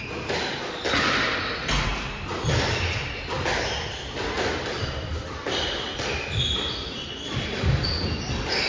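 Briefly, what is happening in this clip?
Squash rally in a court.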